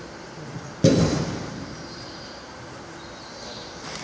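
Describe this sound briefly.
Steady rain hiss on an open pitch.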